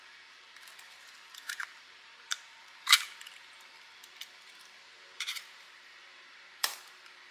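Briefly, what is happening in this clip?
An egg tapped again and again against the rim of a stainless steel mixing bowl as it is cracked, making a series of sharp, separate clicks and knocks.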